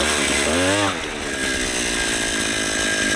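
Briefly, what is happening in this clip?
Gas-powered earth auger's small engine running as the bit bores into soil, revving up and falling back again and again with the throttle.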